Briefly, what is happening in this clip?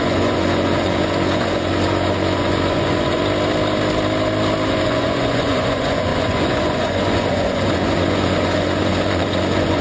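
Junior sprint car engine running hard under race load, heard from on board, its pitch rising and falling gently through the laps over a steady rushing noise.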